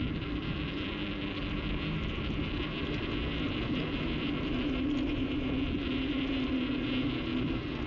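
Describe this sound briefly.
Wind rushing over the microphone with a steady low rumble of tyres rolling on the path as a bicycle rides along.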